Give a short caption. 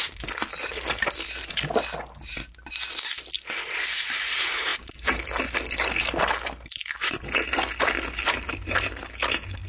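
Close-miked eating sounds of black bean sauce instant noodles (jjapaghetti): wet slurping and chewing with many small smacking clicks.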